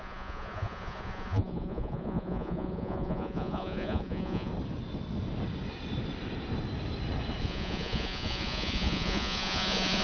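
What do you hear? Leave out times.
A fixed-wing aircraft, likely a jet airliner, passes low overhead.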